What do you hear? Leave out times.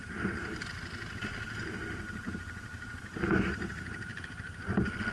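Quad bike (ATV) engines: one idling steadily.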